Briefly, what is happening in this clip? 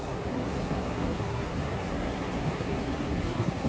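Ocean surf breaking and washing up the beach, a steady rush of noise, with wind buffeting the microphone in low gusts.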